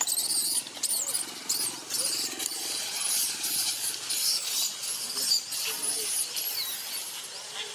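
High-pitched animal squeaks and chirps: many short calls gliding up and down in quick succession, thinning out near the end.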